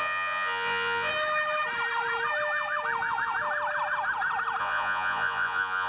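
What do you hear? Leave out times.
Several police vehicle sirens sounding together.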